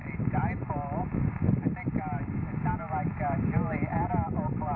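A weak voice from a distant amateur radio station in single-sideband, heard through the transceiver's speaker: muffled, cut off above the speech range and mixed with steady band static and hiss, so the words are hard to make out.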